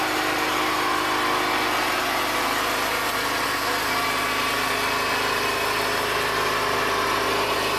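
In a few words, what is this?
cultivator engine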